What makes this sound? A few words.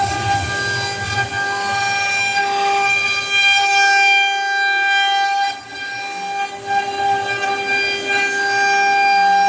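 CNC router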